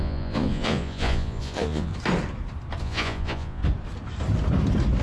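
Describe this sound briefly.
Ford E-350 cargo van's rear door unlatched with a few sharp clicks and swung open.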